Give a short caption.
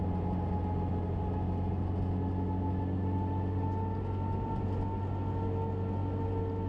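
Ford Fiesta rally car's engine running at a steady cruise, with road and tyre noise, heard from inside the stripped, roll-caged cabin. The engine note holds an even pitch throughout.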